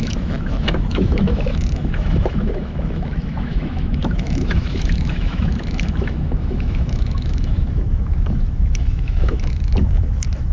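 Steady wind rumble buffeting the microphone on a kayak at sea, with scattered light clicks and ticks from handling the fishing rod and reel.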